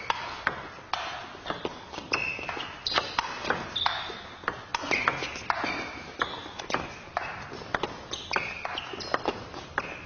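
Table tennis rally: the ball clicks sharply off rackets and table, a few hits every second, in a long back-and-forth of chopped defensive returns. Short high squeaks of players' shoes on the floor come in between the hits.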